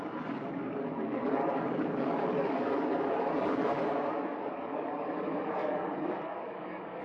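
Aircraft engine noise, loud and steady.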